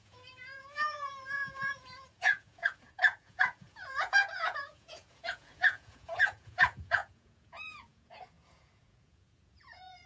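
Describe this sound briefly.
A ticklish woman squealing and yelping as the sole of her foot is tickled. There are a few long, high held squeals and quick runs of short, sharp yelps.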